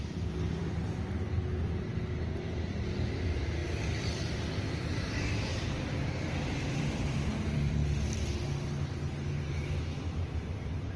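Steady drone of running engines and street traffic, a low hum with no break or sudden change.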